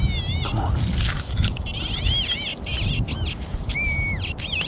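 Metal detector target tones: a string of short beeps near 2 kHz whose pitch swoops up and down with the signal, over low scraping and crunching noise.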